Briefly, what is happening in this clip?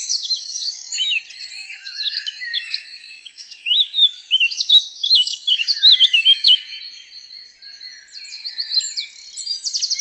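Songbirds singing: a dense chorus of quick chirps and high, rapid trills.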